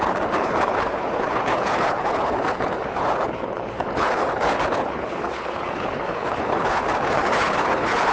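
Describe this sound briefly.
Strong wind buffeting the microphone in gusts, over the steady running of the John Deere 310SE backhoe's 4.5 L turbo diesel engine.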